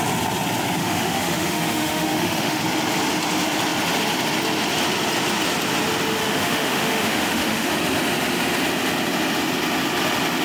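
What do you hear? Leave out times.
Six-cylinder Fiat diesel engine of a combine harvester converted to a wheat straw chopper, running steadily under working load.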